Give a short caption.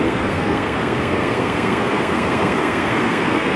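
Small mountain torrent rushing in white water over its rocky bed: a steady, unbroken rush of water.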